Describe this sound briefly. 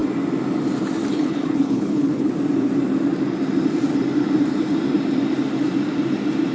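Aircraft cabin noise in flight: a steady rush of engine and airflow with a strong low hum.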